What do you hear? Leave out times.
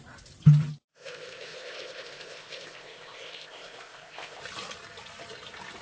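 Water running and splashing, with scattered knocks and thuds; the sound breaks off sharply a few times where the footage is cut.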